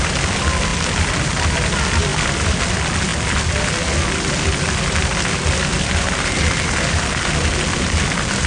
Bevkov Trg, Nova Gorica, Slovenia - Fountain in the city 01
The sound of the water of the fountain in the main square in Nova Gorica.